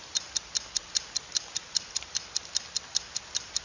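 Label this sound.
clock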